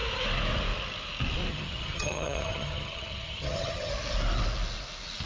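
Rolling noise from a bike riding in a large hall, with one sharp metallic ping that rings on briefly about two seconds in.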